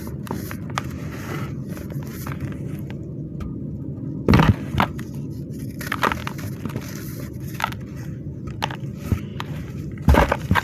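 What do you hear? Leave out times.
Dry sand being crumbled by hand into a plastic tub: irregular soft crackles and sifting, with several louder crunches as lumps break apart, over a steady low hum.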